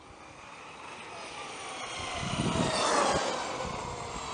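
Electric Traxxas XRT RC truck, with a TP 5670 brushless motor and two cooling fans, whining as it speeds past. The sound grows louder for about three seconds and drops in pitch as the truck goes by.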